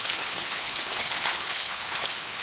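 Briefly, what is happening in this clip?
Steady rain falling on a small garden pond, countless drops hitting the water surface in an even, unbroken wash of fine ticks.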